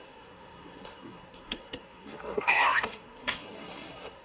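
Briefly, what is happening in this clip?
Light clinks of china cups and cutlery at a table over a soft steady background.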